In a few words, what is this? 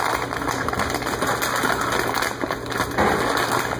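snack bag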